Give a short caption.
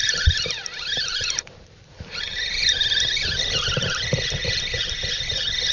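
Spinning reel being cranked.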